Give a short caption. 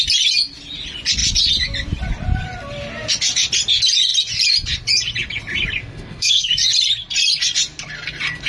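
Young pet bird chirping in repeated clusters of rapid, high, scratchy calls.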